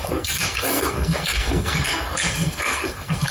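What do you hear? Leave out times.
People eating rice noodles with their hands from metal bowls: soft chewing, slurping and lip-smacking with small irregular clicks.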